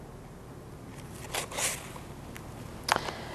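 Thin perm end papers rustling as they are handled and pulled from their small box: a soft papery rustle about one and a half seconds in, a small click, and another short rustle near the end.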